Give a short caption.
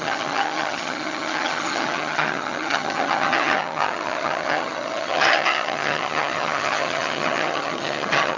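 Hyundai crawler excavator demolishing a concrete building: a continuous crunching clatter of breaking concrete and falling rubble.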